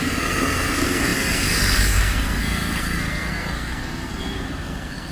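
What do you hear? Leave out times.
Road traffic: motor vehicles, among them motorcycles and auto-rickshaws, passing one after another, each swelling and fading.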